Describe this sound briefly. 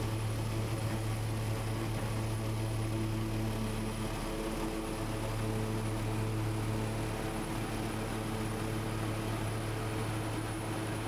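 A de Havilland Otter's engine and propeller at takeoff power, heard from inside the cockpit: a loud, steady drone.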